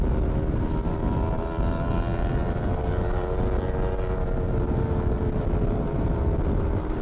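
Motor scooter engine running at a steady high cruising speed, its note sinking slightly in the second half, with heavy wind rumble on the microphone.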